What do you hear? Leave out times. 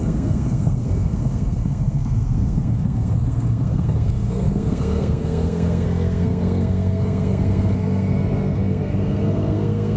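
Touring motorcycle cruising at road speed: a steady, heavy rush of wind across the microphone over the engine.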